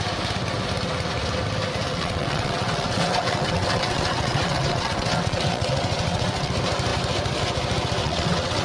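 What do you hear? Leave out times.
Coconut-husk grinder driven by a small engine, running steadily at full speed while shredding husk into coco fiber and coco peat.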